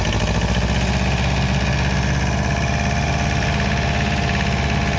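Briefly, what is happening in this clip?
Pasquali 997 30 hp tractor engine running steadily under load while driving an Agrimaster Yoyo flail mower through grass and brambles.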